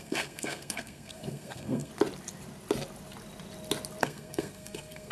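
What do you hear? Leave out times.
Metal spoon stirring flour, kefir and yeast water into a thin batter in a bowl.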